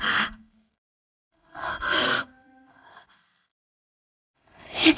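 Three short, soft breaths from a person, separated by silence: one near the start, one about one and a half seconds in, and one about four and a half seconds in.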